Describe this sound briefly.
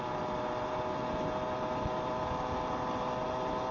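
Moped engine running steadily under way.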